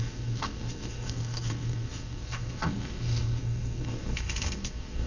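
Steady low hum with irregular light clicks and taps scattered over it.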